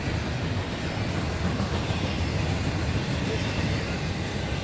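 Freight train of double-stack intermodal well cars rolling past at speed: a steady, loud rumble of steel wheels on rail.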